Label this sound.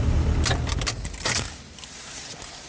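car engine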